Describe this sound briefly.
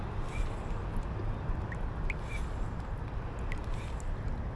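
Steady wind buffeting the microphone, a low rumbling hiss.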